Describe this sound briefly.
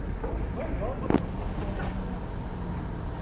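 A motor vehicle passing along the street.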